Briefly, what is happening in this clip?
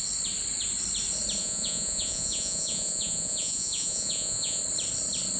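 Insect chorus.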